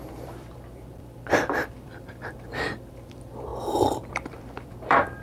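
Coffee being sipped from a small tasting glass: a few short breathy sounds, then a longer slurp about four seconds in. A sharp tap, the loudest sound, comes just after five seconds.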